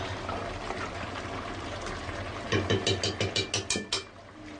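Pork curry sizzling steadily in an iron kadai over a wood fire. About halfway through, a small metal ladle clinks rapidly against metal cookware, about ten quick ringing taps over a second and a half.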